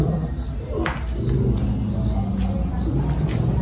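Birds chirping, with low cooing like a dove, and a single sharp click about a second in.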